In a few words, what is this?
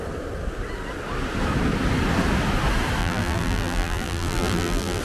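ocean waves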